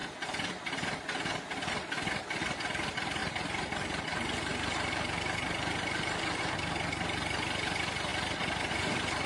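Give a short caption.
A small machine running steadily with an engine-like sound and a constant high whine.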